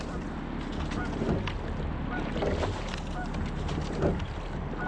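Single rowing scull under way: water rushing along the hull and wind buffeting the microphone, with the knock of the oars at each stroke recurring every second or so. A few faint short chirps sound now and then over it.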